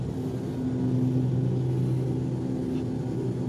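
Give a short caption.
Steady low hum of running air-handling equipment, an even drone that holds level throughout.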